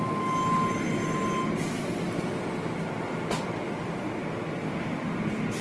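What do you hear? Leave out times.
Automatic car wash running: a steady machinery hum and water spray as soft-cloth brush strips sweep over a car.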